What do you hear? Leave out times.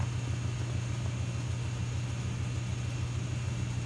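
A small motor running steadily with a low hum and a fast, even pulse, over an even hiss.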